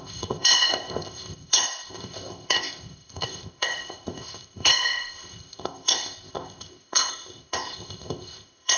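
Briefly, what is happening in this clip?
A metal spoon tossing fingerling potatoes in a glass mixing bowl.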